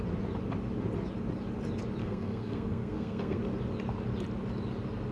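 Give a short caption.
A faint, steady low hum with scattered faint clicks.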